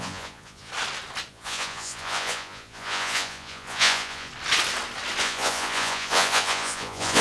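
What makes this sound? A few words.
rustling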